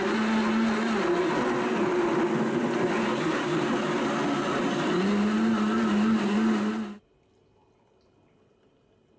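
Blendtec blender running on high, blending yogurt and whole fresh fruit into a smoothie, its motor pitch wavering as it runs. It cuts off suddenly about seven seconds in, leaving only a faint steady background.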